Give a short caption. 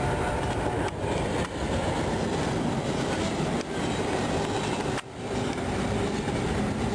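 Diesel freight locomotive's air horn sounding as the train approaches: short blasts.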